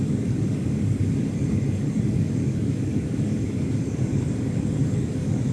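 Cabin noise of a Boeing 737-800 descending on approach, heard inside the cabin beside the wing: a steady low rumble of its CFM56-7B jet engines and airflow, with a faint high whine above it.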